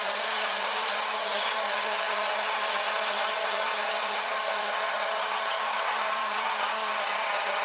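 Diesel 4x4 pickup truck's engine running flat out under full load while pulling a weight-transfer sled, a loud steady note whose pitch sags slightly near the end as the load builds.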